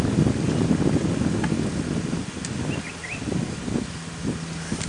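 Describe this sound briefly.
Wind buffeting the microphone in repeated gusts that swell and fade.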